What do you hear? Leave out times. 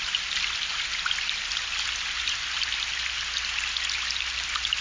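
Gentle steady rain falling on a lake, a dense patter of small drops.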